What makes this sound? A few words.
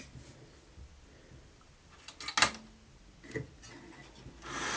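cassette mechanism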